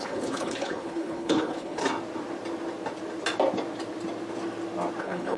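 Kitchen tap running into a sink during hand dishwashing, with several sharp clinks of dishes and glassware knocking together, the loudest about three and a half seconds in.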